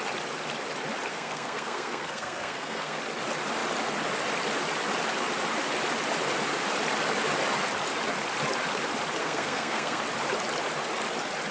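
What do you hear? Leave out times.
A flowing river running steadily.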